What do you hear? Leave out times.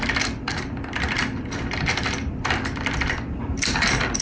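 Spur gear of a large-scale gas RC car (HPI Baja platform) turned by hand against the clutch bell pinion to check the gear mesh, the teeth clicking in short runs.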